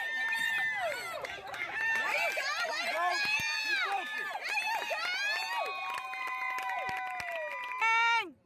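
Spectators yelling and screaming during a football run play: many high-pitched voices overlapping, some held in long drawn-out shouts. It peaks loudest just before the end and then cuts off suddenly.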